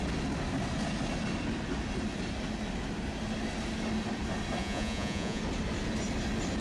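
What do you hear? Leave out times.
Freight train of open-top hopper cars rolling past close by: a steady rumble of steel wheels on rail with the clickety-clack of wheels over rail joints.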